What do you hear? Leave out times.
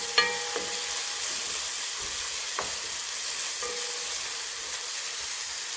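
Chopped onions, garlic and berbere sizzling in oil in a frying pan while a wooden spoon stirs them.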